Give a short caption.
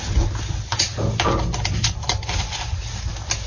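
Scattered light clicks and taps as the bottom cover of a Dell Latitude 7400 laptop is handled and pressed back into place, over a low steady hum.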